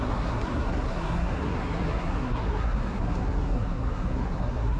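Steady city street traffic noise: the continuous hum of passing road vehicles.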